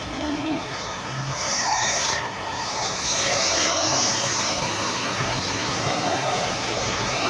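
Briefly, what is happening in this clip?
Komatsu D65P crawler bulldozer's diesel engine running with steel crawler tracks clattering, a steady mechanical noise as the machine moves.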